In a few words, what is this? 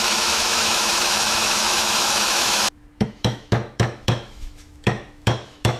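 drill and hammer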